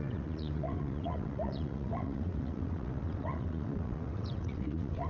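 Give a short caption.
Short animal calls, scattered and repeated, over a steady low rumble from a distant approaching diesel freight train.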